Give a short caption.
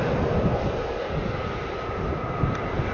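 Jet engines of an Aer Lingus Airbus airliner coming in to land.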